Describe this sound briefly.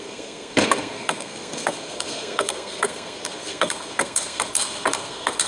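Table tennis rally.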